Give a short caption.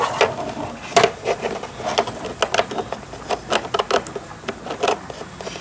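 Irregular clicks, knocks and rattles from hands handling an HDMI cable, sometimes several in quick succession.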